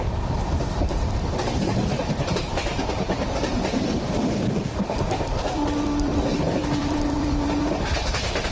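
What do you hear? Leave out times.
Shatabdi Express coach running at speed: a steady heavy rumble with clicks of the wheels over rail joints.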